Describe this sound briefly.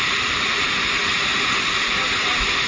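Waterfall pouring down right beside the microphone: a steady, even rush of falling water, mostly high in pitch.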